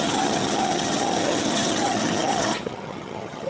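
Dry-aged beef steaks sizzling over charcoal embers on a parrilla grill: a steady, dense hiss that cuts off abruptly about two and a half seconds in.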